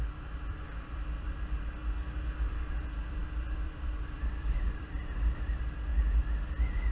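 Yamaha Zuma 50cc scooter running steadily at cruising speed, its engine a constant drone under heavy wind rumble on the microphone.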